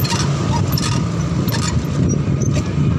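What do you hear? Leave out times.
Riding a bicycle, heard from a camera on its handlebar: a steady rumble of tyres and wind with frequent irregular clicks and rattles from the bike, and motorbikes running nearby.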